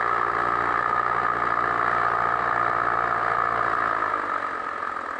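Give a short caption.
Powered paraglider's paramotor engine and propeller running steadily.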